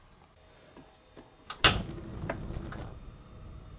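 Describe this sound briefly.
Tiny plastic and metal miniature cookware clicking and clattering as a toy pot is handled and set on a toy stove and a small utensil drawer is opened.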